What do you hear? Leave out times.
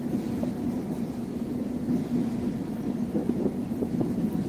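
Freight train of covered hopper cars rolling past, a steady low rumble of steel wheels on rail.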